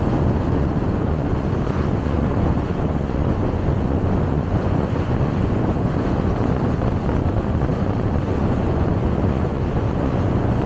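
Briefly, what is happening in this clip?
Car driving steadily along a highway: an even rumble of tyres on the road surface, engine and wind, with no changes.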